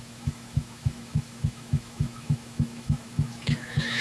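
Fingertips tapping steadily on the upper chest, an EFT tapping point, making soft low thumps about three to four a second. A faint in-breath comes near the end.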